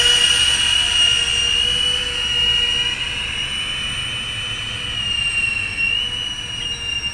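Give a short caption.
Electric ducted fans of a flying thrust-vectoring drone, giving a steady high-pitched whine.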